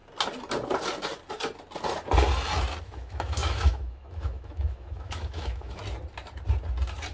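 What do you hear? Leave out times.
Packaging being handled: a clear plastic tray and a cardboard box crinkling and rustling, with irregular clicks and knocks.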